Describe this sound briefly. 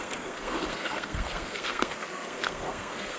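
Shallow river rapids rushing steadily.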